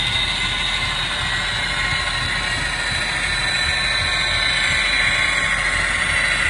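HO scale EMD SD45 model locomotive running along the track: a steady whir of its motor and gearing with the wheels rolling on the rails, and a high whine that slowly falls in pitch.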